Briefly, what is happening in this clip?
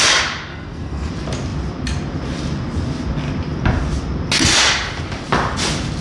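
Brad nailer firing into trim.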